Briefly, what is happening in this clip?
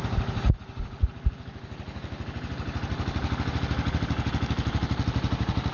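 2023 Kawasaki KLR650's single-cylinder four-stroke engine idling steadily.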